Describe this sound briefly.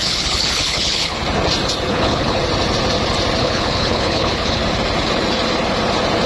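Homemade engine-driven circular sawmill ripping a log lengthwise, running steadily under load. A high cutting whine drops out and comes back a few times as the log is fed through the blade.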